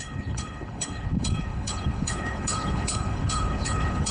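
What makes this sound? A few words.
crossing bell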